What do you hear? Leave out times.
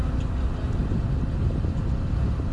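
Low, steady rumble of the tractor and recovery trucks' engines pulling a loaded semi trailer upright, mixed with gusty wind on the microphone.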